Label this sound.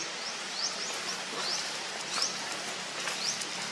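animal chirps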